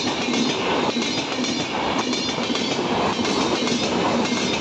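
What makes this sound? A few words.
passing train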